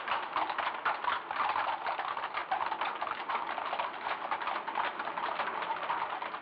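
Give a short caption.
Hooves of several horses clip-clopping on wet cobblestones: a dense, uneven clatter of many overlapping hoofbeats at a walk.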